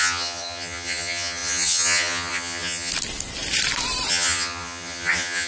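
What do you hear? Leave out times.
Footsteps crunching on dry leaf litter and twigs, with sharp cracks.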